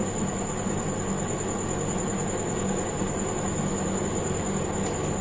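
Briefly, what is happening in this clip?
Steady background hum and hiss of room noise, with a constant high-pitched whine above it and no distinct events.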